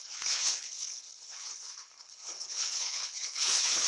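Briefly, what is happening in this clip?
Clear plastic bag crinkling and rustling as hands tear it open and unwrap a gooseneck pop filter.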